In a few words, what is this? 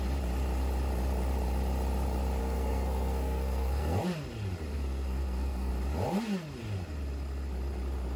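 motorcycle engine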